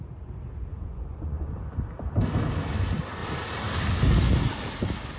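Wind buffeting the microphone outdoors, gusty rumble with a broad hiss that sets in abruptly about halfway through and swells before easing.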